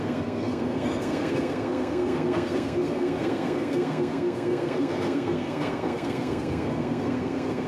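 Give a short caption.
A 1928-type Milan tramcar running along street track, heard from inside the passenger saloon: a steady rumble of wheels on rails with constant rattling and clicking from the old car body, and a thin high steady tone through much of it.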